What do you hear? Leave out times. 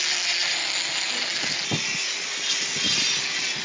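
Power tools working wood, with a steady motor whine, scraping and frequent clicks and knocks.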